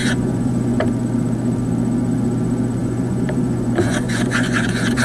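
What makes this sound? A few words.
stirring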